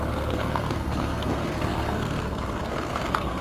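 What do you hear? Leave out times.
Steady low mechanical drone of airport apron machinery around a parked airliner, with a broad rushing noise over it.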